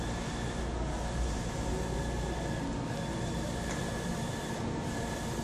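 Wide-format eco-solvent printer printing on transfer film, its print-head carriage sweeping back and forth. It makes a steady mechanical whir with a slight regular change about every two seconds.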